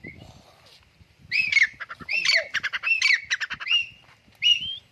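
A grey francolin calling loudly. Faint chirps come first, then from about a second and a half in a run of about five shrill, rising notes, each followed by a quick rattle, repeated at an even pace.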